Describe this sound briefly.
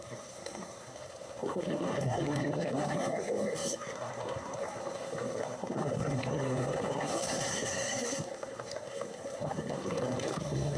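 Scuba diver breathing through a regulator underwater.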